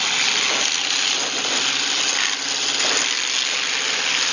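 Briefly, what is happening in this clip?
Demolition derby car engines running and revving hard, with scattered crunching impacts as the cars ram one another.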